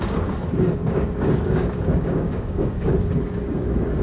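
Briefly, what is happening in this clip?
Cabin of an Odakyu 50000 series VSE Romancecar at speed: a steady running rumble, with short paired clacks a few times as the articulated bogies pass over rail joints.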